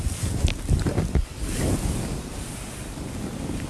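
Breath and throat noises close on a headset microphone. Several puffs of air rumble on the mic in the first second and a half, then fainter breathing follows.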